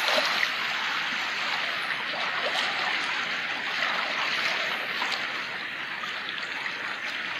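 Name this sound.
water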